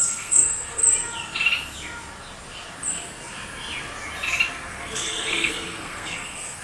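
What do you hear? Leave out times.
Red-whiskered bulbul singing: short whistled notes and phrases repeated with gaps.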